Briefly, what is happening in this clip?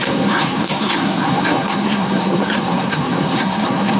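A person eating a baked cheese and tomato sub roll.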